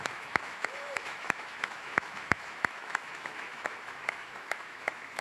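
Audience applauding: a steady patter of clapping with individual louder claps standing out.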